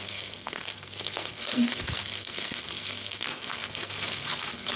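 Plastic bubble wrap crinkling and crackling as it is unwrapped by hand, with many small irregular crackles.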